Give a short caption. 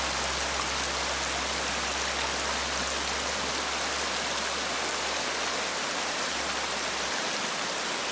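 Elwha River rushing over rapids: a steady hiss of fast-moving water.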